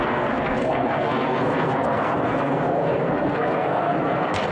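Military aircraft flying past low, its engine noise loud and steady with a slow wavering swell. Two sharp cracks come near the end.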